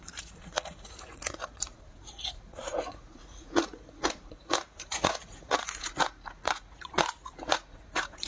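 A person biting and chewing something crunchy: a string of sharp, crisp crunches that get louder from about three seconds in, roughly two a second.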